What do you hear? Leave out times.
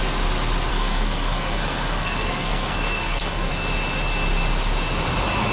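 Inside a fire engine's cab.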